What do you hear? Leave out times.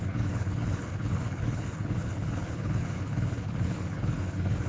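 Small rice-hauling farm tractor's engine idling steadily while it stands loaded.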